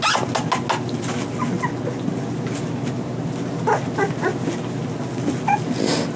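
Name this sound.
puppy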